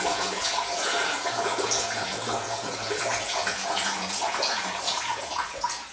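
Urinating into a toilet: a steady stream splashing into the water of the bowl, tapering off and stopping near the end.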